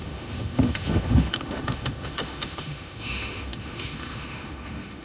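Handling noises inside a car's cabin: a few soft thumps about a second in, then several sharp clicks, over a low steady rumble.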